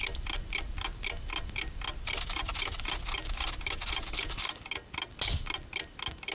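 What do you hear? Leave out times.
A clock ticking steadily, with a faint low hum under it for most of the stretch and a few louder single clicks among the ticks.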